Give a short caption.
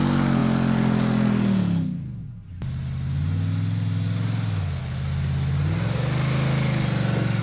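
Nissan Y62 Patrol's V8 engine revving hard under load in soft sand, breathing through a 5-inch stainless snorkel; its pitch climbs and falls in repeated surges.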